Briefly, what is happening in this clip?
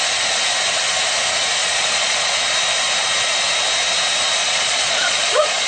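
A few scattered short sounds.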